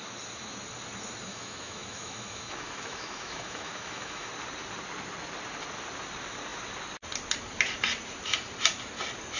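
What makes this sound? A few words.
insulation paper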